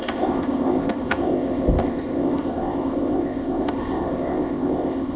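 Steady low hum of a running computer, with a few faint clicks scattered through.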